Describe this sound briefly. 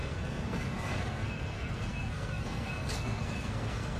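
Long intermodal freight train's cars rolling past: a steady, loud rumble of steel wheels on rail with faint clicking over the rail joints. A thin, steady high-pitched tone runs over the rumble.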